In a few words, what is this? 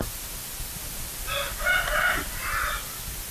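rooster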